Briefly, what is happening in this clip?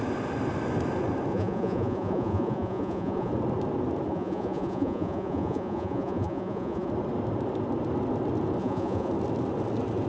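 Road and engine noise inside a moving car.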